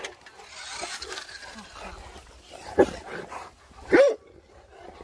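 Dogue de Bordeaux barking: two barks, about three and four seconds in.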